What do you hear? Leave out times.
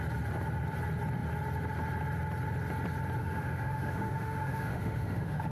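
Royal Enfield Interceptor 650's 648 cc parallel-twin engine running at a steady speed.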